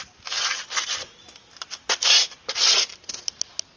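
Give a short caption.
A shoe scuffing and grinding on brick pavers: a string of short rasping scrapes.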